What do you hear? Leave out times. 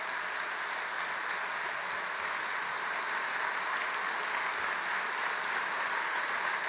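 Large crowd applauding steadily.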